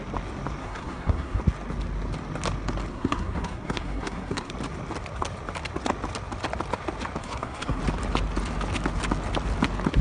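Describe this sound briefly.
Hoofbeats of ridden horses on a dirt farm track, an irregular run of sharp clicks.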